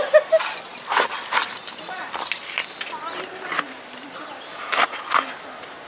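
Sparse, light clicks and knocks, about seven spread unevenly across the stretch, with the tail of a woman's word at the very start.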